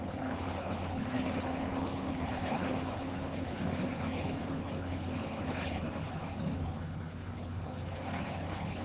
新莊國民運動中心, Xinzhuang Dist., New Taipei City - Construction noise
Construction noise, Birds singing
Sony Hi-MD MZ-RH1 +Sony ECM-MS907